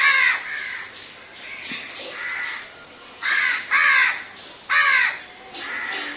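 Crows cawing: a string of harsh calls, several loud ones and fainter ones in between, a second or so apart.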